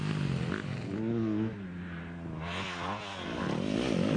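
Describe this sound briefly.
Motocross dirt bike engines revving.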